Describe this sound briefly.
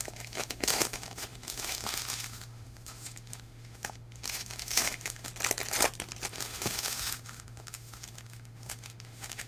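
Panini Prizm trading-card pack wrappers being torn open and crumpled by hand, in irregular crinkling bursts throughout, over a steady low hum.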